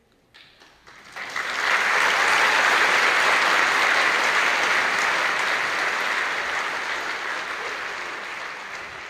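Audience applauding: the clapping starts about half a second in, swells quickly to full strength, then slowly dies away near the end.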